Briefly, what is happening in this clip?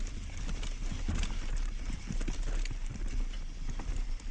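Mountain bike descending a rough dirt trail at speed: wind buffeting the camera's microphone over the steady rumble of tyres on dirt and the rattle of the bike, with frequent sharp knocks as it rolls over rocks and roots.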